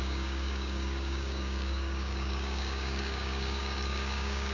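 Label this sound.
engine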